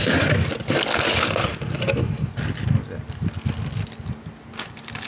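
Cardboard box and its white foam packing insert being handled: a burst of rustling, scraping and clicks in the first second and a half, then lighter scattered rustles that thin out near the end.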